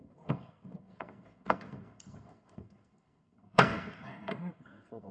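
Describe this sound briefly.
Plastic pop clips on a Suzuki Jimny's rear door trim panel snapping loose as the panel is pulled off the door.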